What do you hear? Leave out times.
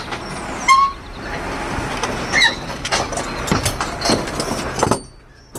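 Footsteps and knocks on scaffold boards and tubes, a dozen or so sharp knocks at uneven intervals, over a steady outdoor background noise.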